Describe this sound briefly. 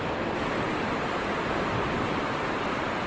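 Sea surf breaking and washing along the shore, with wind on the microphone.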